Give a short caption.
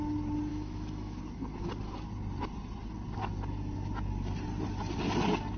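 Diesel engines of a JCB 3DX backhoe loader and a Mahindra tractor running steadily, with knocks and scrapes from the digging bucket.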